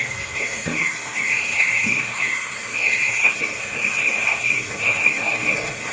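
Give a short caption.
High-pitched animal chirping, short rapid notes repeated in runs over and over, stepping between two close pitches, in a forest setting.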